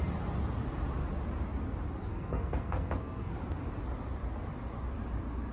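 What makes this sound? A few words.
door knock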